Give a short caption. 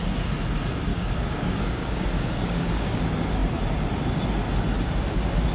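Loaded CSX autorack freight train rolling past: a steady low rumble of wheels on rail, without a break.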